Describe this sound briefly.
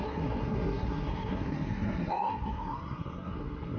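Police cars driving past with a steady low traffic rumble.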